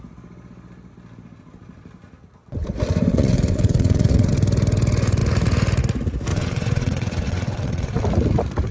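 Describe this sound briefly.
Small single-cylinder go-kart engine running with its rear wheel spinning free.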